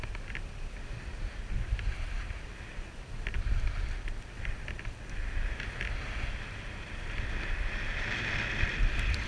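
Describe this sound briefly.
Skis hissing through powder snow, with wind rumbling on the helmet-mounted microphone.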